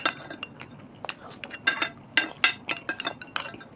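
Metal spoons clinking and scraping against glass plates, a quick uneven run of short ringing taps.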